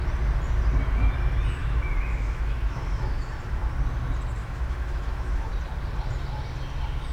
all the mornings of the ... - jun 23 2013 sunday 08:41